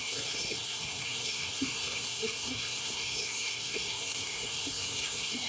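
A steady hiss, with faint soft sounds of a cheesy pizza slice being pulled apart by hand.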